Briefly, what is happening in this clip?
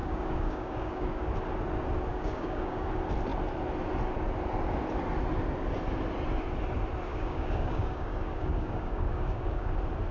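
Wind buffeting the microphone and the rolling noise of a fat-tire electric bike riding along a trail.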